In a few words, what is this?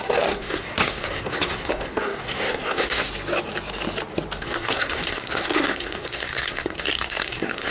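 packaging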